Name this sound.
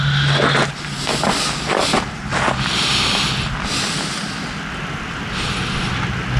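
footsteps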